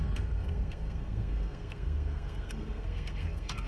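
Ford Mustang convertible being driven slowly with its top down as it pulls over: a steady low rumble of engine and road noise, with a few faint scattered clicks.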